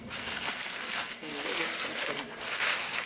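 Dried linden leaves and blossoms rustling and crackling as a hand handles them on a drying rack, with a faint voice murmuring.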